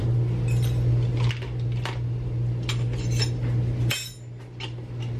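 Kitchen utensils and straws clinking and knocking as they are handled and dropped into a drawer organizer, several separate clinks. A steady low hum runs underneath, dropping off for a couple of seconds past the middle.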